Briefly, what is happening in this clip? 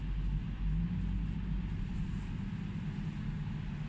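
Car engine and road noise heard from inside the cabin while driving in traffic, a steady low rumble.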